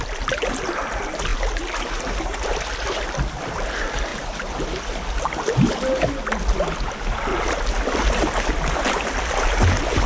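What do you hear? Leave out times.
River water splashing and sloshing, with a steady low wind rumble on the microphone.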